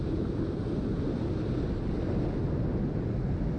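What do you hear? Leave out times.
Ocean surf washing in against a rocky shore, a steady rushing noise, with wind rumbling on the microphone.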